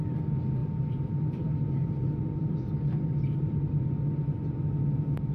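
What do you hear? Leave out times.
Steady low rumble inside the cabin of an Airbus A320 on the ground before take-off.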